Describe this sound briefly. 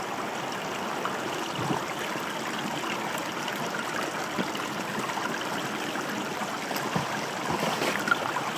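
Water running over rock in a mountain stream: a steady rushing that grows slightly louder.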